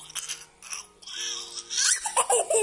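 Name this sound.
child laughing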